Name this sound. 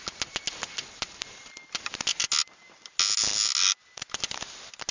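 metal flashing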